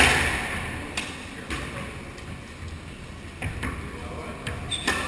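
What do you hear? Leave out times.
A squash rally: the rubber ball is struck by rackets and smacks off the court walls and wooden floor.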